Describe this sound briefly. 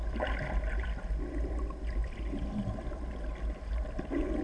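Underwater ambience: a steady, muffled low rumble of water.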